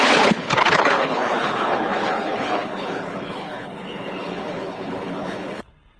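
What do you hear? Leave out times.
Cesaroni M2250 high-power solid rocket motor firing at liftoff, heard in clips from more than one camera. Each clip opens with a sudden loud roar.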